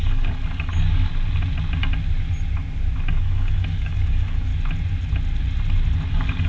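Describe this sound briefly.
Wind rushing over the microphone of a camera mounted on a hang glider's wing in flight: a steady low rumble with a fine, rapid crackle over it.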